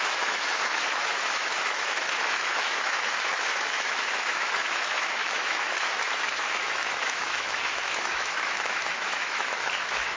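Crowd applause, dense steady clapping.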